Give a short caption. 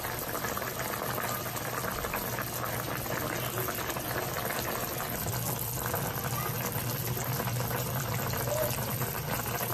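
Chicken and potato stew bubbling at a steady simmer in a wok, over a steady low hum.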